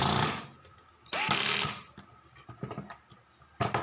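Black & Decker GC1800 18-volt cordless drill/driver driving a wood screw into hardwood in short bursts: two runs of about half a second each, then a brief one near the end. The clutch is set to 18, enough to sink the screw head flush into the countersunk hole.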